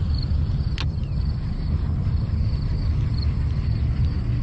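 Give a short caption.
Insects chirping in a faint, regular repeating pulse over a steady low rumble of outdoor background noise.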